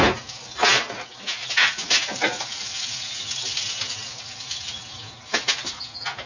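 Sharp metal clinks and knocks from a K24 engine swinging on its engine-hoist chain as it is guided into the engine bay, three loud ones in the first two seconds and a few lighter ones near the end, with a soft hiss in between.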